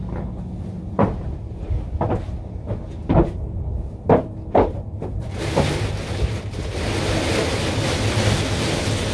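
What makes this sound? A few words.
handling noise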